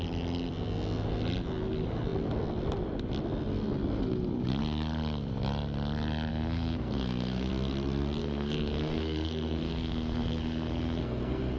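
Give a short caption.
Kawasaki KLX110 pit bike's single-cylinder four-stroke engine under riding load, its pitch rising and falling again and again as the throttle is opened and rolled off.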